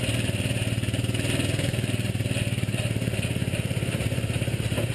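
Go-kart's small engine running steadily under the seat with a fast, even pulsing beat.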